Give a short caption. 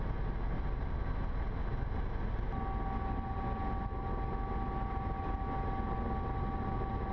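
Helicopter cabin noise in flight.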